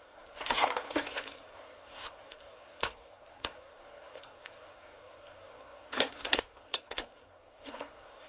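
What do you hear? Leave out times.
Hand tools and PVC pipe being picked up, moved and set down on a workbench: scattered clicks, clinks and knocks, loudest in a few clusters, over a faint steady hum.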